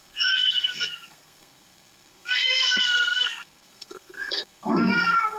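A small child shouting: three faint, high-pitched drawn-out cries about two seconds apart.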